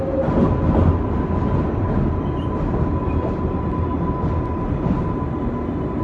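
R142A subway train running on the rails, heard from inside the car: a continuous rumble of wheels and track. A slowly falling whine fades out about half a second in, and a steady, higher whine starts at that point and holds.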